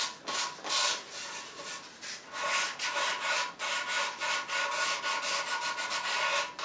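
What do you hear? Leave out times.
Sandpaper rubbed by hand over a bare solid-wood Telecaster guitar body in a continuous run of quick back-and-forth scratchy strokes, smoothing the wood before grain filling.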